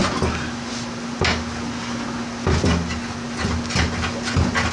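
Irregular knocks and clunks, about half a dozen, from hands working at the fuel tank under a Subaru Impreza wagon, the loudest about one and a half seconds in, over a faint steady low hum.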